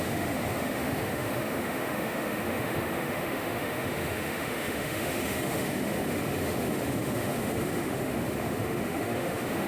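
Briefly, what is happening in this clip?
Ocean surf breaking and washing up a sandy beach.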